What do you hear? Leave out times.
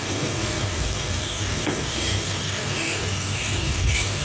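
Wave Roaster double-walled drum coffee roaster running mid-roast with a 7 kg batch in the browning stage: a steady rushing hiss of beans tumbling in the turning drum.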